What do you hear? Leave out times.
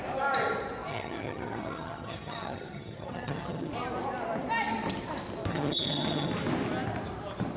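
Voices and shouts of players and spectators echoing in a large gymnasium, with a basketball bouncing now and then on the hardwood court.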